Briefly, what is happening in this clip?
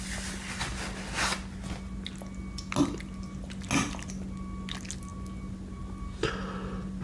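A toddler chewing a mouthful of pasta: soft wet mouth smacks and a few sharp clicks, over a steady low hum.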